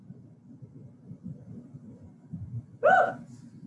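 A woman's brief vocal sound during push-ups, one short high-pitched yelp whose pitch rises and falls about three seconds in, over a low background rumble.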